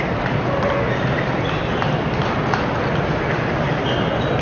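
Irregular clicks of table-tennis balls on tables and bats across a busy tournament hall, over a steady murmur of hall noise.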